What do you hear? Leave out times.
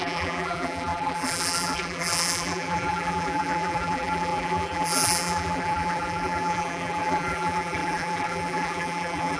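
Metal lathe running with a steady whine while a cutting tool turns down a metal bar, with a few short hissing bursts of cutting.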